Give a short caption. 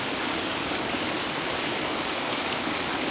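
Running water rushing steadily, an even, unbroken sound.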